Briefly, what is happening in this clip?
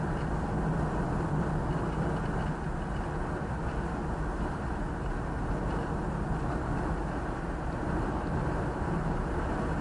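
Steady road noise from a car driving along an open road.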